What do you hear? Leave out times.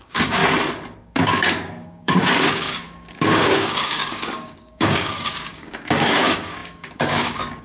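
Steel shovel scraping and scooping lumps of coal in a steel forge pan.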